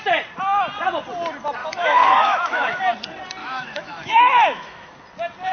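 Voices shouting across an outdoor football pitch, several at once and loudest about two to three seconds in, with another loud shout about four and a half seconds in.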